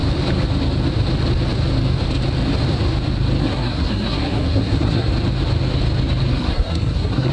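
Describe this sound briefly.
Passenger ferry's engine running steadily under way, a low drone mixed with the rush of water along the hull and some wind on the microphone.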